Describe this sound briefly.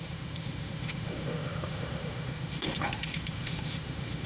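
Utility knife blade cutting and scraping green bamboo: a quick, uneven run of small scraping clicks and snaps.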